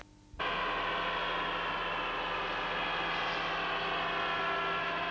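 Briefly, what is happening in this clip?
NZR J-class steam locomotive J1211 and its train approaching.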